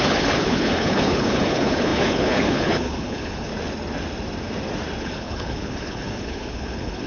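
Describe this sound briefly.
Passenger train coaches rolling past through the station, the wheels clicking over the track.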